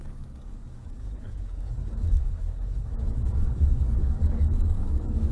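Deep rumble of a Mercedes 4x4's engine and drivetrain under load, heard from inside the cabin, growing louder from about two seconds in as the car pulls up a steep slope.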